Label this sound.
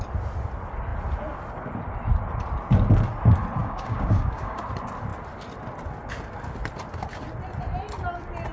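horse hooves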